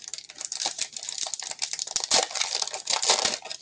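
Foil Pokémon booster pack wrapper crinkling and tearing as it is ripped open by hand: a dense crackle of sharp crinkles, loudest in the second half.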